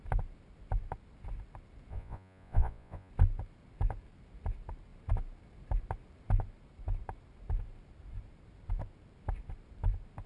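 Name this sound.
footsteps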